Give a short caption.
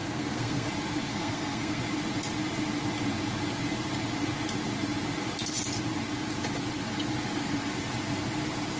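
Steady low mechanical hum, like a running kitchen appliance or fan.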